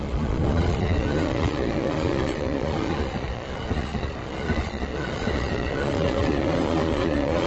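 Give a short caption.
Electric commuter train (electric multiple unit) passing at speed close by: wheels rumbling on the rails, with clicks over the rail joints.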